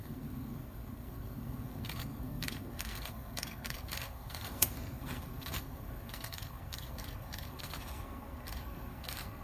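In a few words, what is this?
diesel railcar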